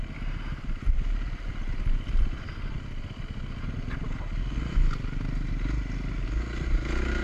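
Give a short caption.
Enduro dirt bike engine running under varying throttle, rising and falling, on a rough trail. Clatter and sharp knocks come from the bike over the bumps.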